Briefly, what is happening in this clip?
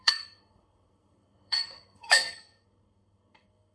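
A serving spoon knocking and scraping against white ceramic bowls as beans and chickpeas are scooped and tipped into a serving dish. Irregular sharp clinks come in small clusters, some ringing briefly.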